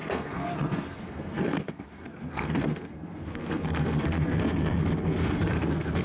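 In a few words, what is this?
car engine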